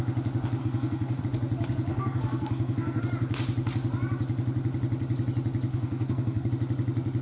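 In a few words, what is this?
engine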